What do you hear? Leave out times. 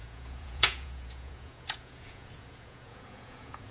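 Irregular small clicks and taps of a small screwdriver against the plastic couplers and frame of an HO scale model locomotive, a few of them louder knocks, over a faint low steady hum.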